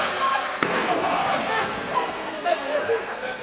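Two heavy thuds on a wrestling ring mat, one at the start and one about half a second in, over spectators shouting and talking.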